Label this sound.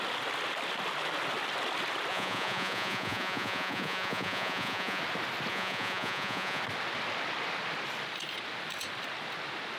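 stream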